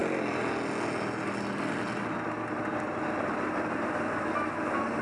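Sherp ATV's diesel engine running steadily under way through mud, heard from on board; its note dips slightly at the start, then holds.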